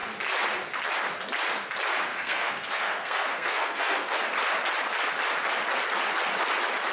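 Crowd applauding, the clapping falling into a steady rhythm of a few claps a second.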